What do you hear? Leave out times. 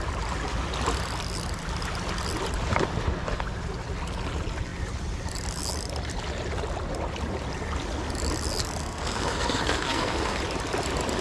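Seawater lapping and splashing, with a steady low rumble of wind on the microphone and a few brief hissing splashes.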